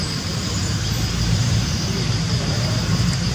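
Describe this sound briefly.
Motorbike and road traffic, a steady low rumble, with a steady high-pitched hum over it.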